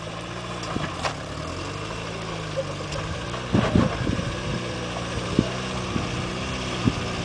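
Lifted 4x4 pickup's engine running at low revs as the truck crawls over rock, with a few short knocks and clunks, the loudest about three and a half seconds in.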